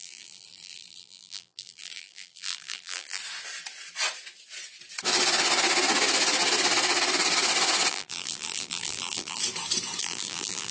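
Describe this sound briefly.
Sandpaper being rubbed by hand over XPS foam in spells of rapid back-and-forth strokes, with short pauses between, and one steadier stretch of continuous rubbing.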